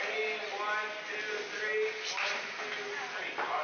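Voices of people talking in a large room, with two sharp clicks or knocks about two and a half and three and a half seconds in.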